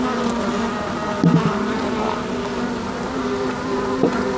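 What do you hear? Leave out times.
Honeybees buzzing right at the microphone inside the hive, a steady hum of several overlapping pitches that waver as the bees move past.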